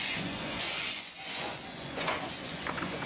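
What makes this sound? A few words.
pipe bending machine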